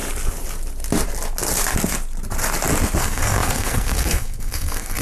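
Clear plastic wrap around a cardboard box being cut open and pulled about, a loud irregular crackling and crinkling, with a sharp click about a second in.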